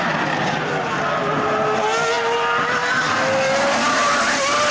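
Formula One car's V10 engine running at high revs, its pitch climbing steadily as the car accelerates.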